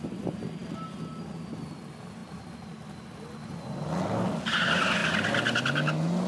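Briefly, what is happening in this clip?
A Chevrolet Camaro SS V8 and a Nissan 350Z launching off a drag-strip start line, with tyre squeal as they leave. Their engines rise in pitch through several gear changes as they pull away down the strip.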